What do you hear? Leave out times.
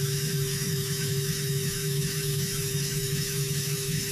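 Small DC gear motor of a 3D-printed filament guillotine running with a ratcheting gear rattle as it works the blade to cut through PLA filament.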